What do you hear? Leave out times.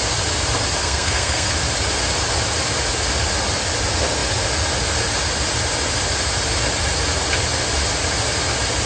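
Steady low rumble and constant hum of a running HVAC system, with air moving through the ductwork in the ceiling space.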